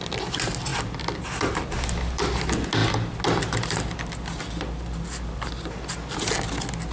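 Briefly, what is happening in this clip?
Scattered small clicks and short scrapes of hard plastic parts on a Lexmark laser printer drum unit being worked with a small screwdriver at the drum's locking ring.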